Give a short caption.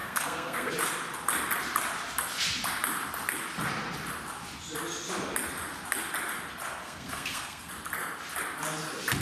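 Table tennis rallies: the ball clicking off rubber-faced bats and bouncing on the table in quick ticks, with breaks between points.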